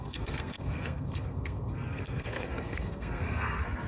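A folded sheet of notebook paper being handled and unfolded: a run of quick crinkles and crackles, thickest in the first couple of seconds, over a low steady rumble.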